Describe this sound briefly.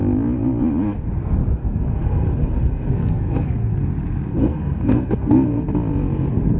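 Motocross bike engine revving up and falling back again and again as the rider runs through the gears at race pace, with wind noise on the on-board microphone and frequent sharp knocks from the bike over the rough track.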